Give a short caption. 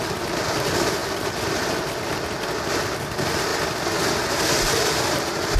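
Two ground firework fountains.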